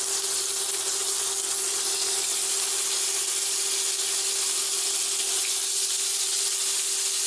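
Pork heart sizzling in hot melted butter in a frying pan, a steady hiss with a steady hum underneath.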